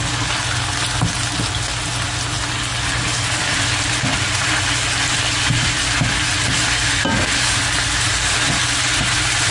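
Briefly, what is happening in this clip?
Ground pork frying with a steady sizzle in a nonstick pan with onion and garlic, stirred and broken up with a wooden spatula that knocks sharply against the pan now and then. The sizzle grows slowly louder.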